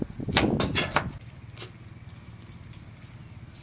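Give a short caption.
Electric mini food chopper grinding raw squid and shallots into paste.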